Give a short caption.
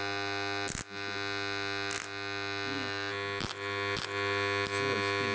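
Microwave-oven transformer rewound for high current, humming steadily under heavy load, with irregular sharp snaps and crackles as the live thick wire touches the metal fidget spinner and arcs, melting its edge.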